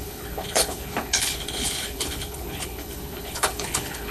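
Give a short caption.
Soft squirts and scattered small clicks and rustles as fabric dye is squeezed from a plastic tie-dye squeeze bottle onto damp crumpled fabric in a foil pan.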